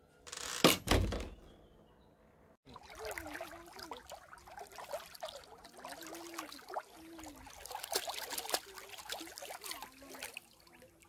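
A loud thump about half a second in. After a cut, water laps and splashes in the shallows of a lake, with scattered clicks.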